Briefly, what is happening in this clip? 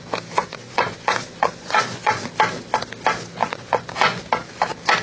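Paper towel wet with rubbing alcohol scrubbed back and forth over the J3 edge-connector pins of a Ford EEC-IV engine computer's circuit board, wiping off the old grease.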